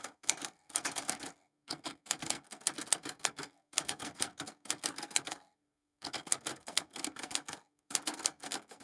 Sound effects > Objects / House appliances
Typewriter Typing 04
A foley recording of a vintage typewriter at medium distance to the microphone typing nonstop.
Una grabación de foley de una máquina de escribir vintage a media distancia del micrófono escribiendo sin parar.
Bell, Chaotic, Ding, Foley, Keyboard, Keys, Mechanical, Old, Retro, Typewriter, Typing, Vintage, Writing